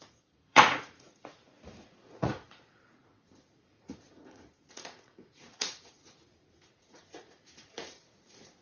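Shrink-wrapped cardboard box set being cut open and unwrapped with a box cutter: scattered plastic crackles and scrapes with knocks of the box, the loudest a sharp crack about a second in and another about two and a half seconds in.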